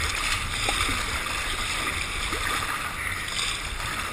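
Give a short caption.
Kayak paddling down a river: rushing, churning water around the plastic kayak's hull with the splash of paddle strokes.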